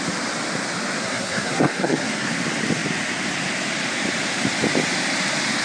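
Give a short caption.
Ocean surf from 3–4 ft waves breaking and washing up the sand: a steady rush of whitewater, with a few brief knocks.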